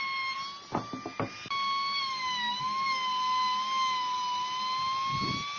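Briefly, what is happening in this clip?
Compact handheld trim router running with a high whine that wavers a little as it cuts along the edge of a curved wooden table leg.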